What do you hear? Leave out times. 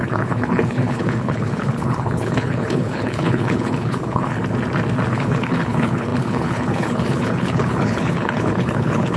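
Pot of jackfruit cooking in coconut milk, bubbling steadily while it is stirred and turned with wooden spatulas. Fine crackling runs through the bubbling, over a faint steady low hum.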